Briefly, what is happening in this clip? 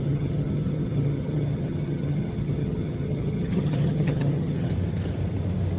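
Cabin noise of a Boeing 737-800 on its landing rollout.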